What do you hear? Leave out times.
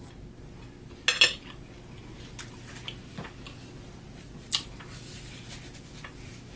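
Close-miked chewing of a bite of steak, with small wet mouth clicks over a faint steady hum.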